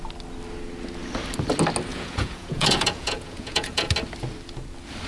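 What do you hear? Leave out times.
Scattered knocks and clunks aboard a small fishing boat, over a faint steady hum.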